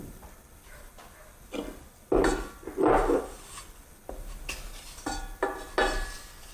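Knocks and clinks as a block of butter and a wooden spoon go into a stainless steel pot of water, the two loudest knocks about two and a half and three seconds in, followed by lighter taps as the spoon pushes the butter around.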